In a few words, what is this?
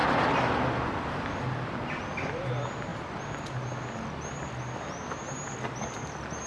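vehicle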